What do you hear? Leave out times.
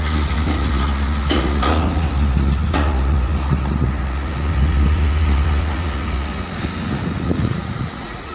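Diesel engine of a container truck's tractor unit running at low revs as it maneuvers, a steady low hum.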